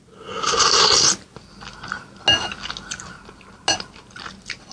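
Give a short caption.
Close-up eating sounds of a man having soup from a spoon with bread.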